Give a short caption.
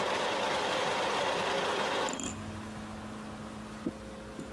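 Metal lathe turning a forged steel ring: steady machine-shop cutting noise with a few held tones.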